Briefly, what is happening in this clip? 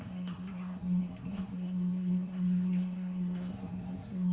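Electric pottery wheel humming steadily as it spins, with small wet clicks and squelches from slippery hands and a rib working the spinning clay.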